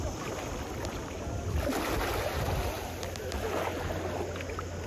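Small sea waves washing onto a sandy shore, with some wind on the microphone.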